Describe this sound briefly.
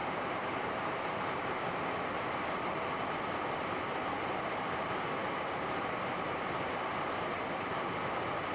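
Cabin noise inside a Learjet 55 on landing approach: a steady, even rush of airflow and its twin rear-mounted Garrett TFE731 turbofans, with no change in pitch or level.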